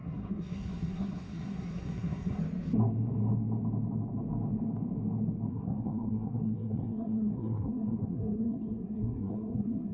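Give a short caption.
JR West electric commuter train heard from the front cab, running through a tunnel and gathering speed, the motors and wheels on the rails growing steadily louder.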